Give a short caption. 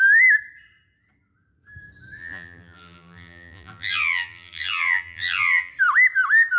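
Caged black-throated laughingthrush singing loud whistled phrases in bursts with short pauses: sweeping rising and falling whistles and fast runs of repeated notes. Between the phrases there are quieter low rustling patches.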